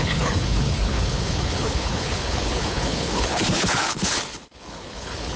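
A bear cub's short falling cry near the start over a steady rushing background, then a loud harsh growl about three and a half seconds in that cuts off suddenly.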